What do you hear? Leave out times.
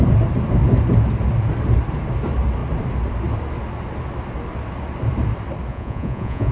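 INAHO limited express train running along the line.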